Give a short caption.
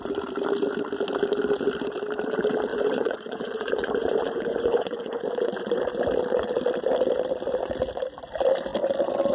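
Snowmelt water running into a blue plastic water bottle: steady splashing with a tone that rises slowly in pitch as the bottle fills.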